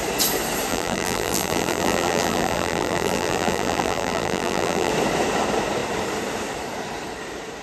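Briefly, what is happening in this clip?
A New York City subway train runs past.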